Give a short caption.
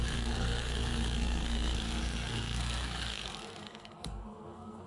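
A running engine's steady low hum.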